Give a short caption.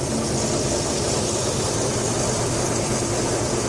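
An airboat's engine and air propeller running loud and steady.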